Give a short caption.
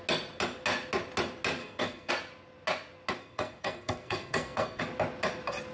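Chipping hammer knocking slag off fresh stick-weld beads on steel plate.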